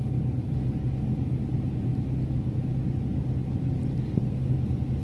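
Steady low background hum with a faint higher tone held throughout, unchanging.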